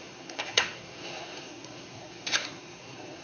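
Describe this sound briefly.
Sharp, irregular clicks and light knocks from the bare internal core of a 2013 Mac Pro being handled and turned on a table.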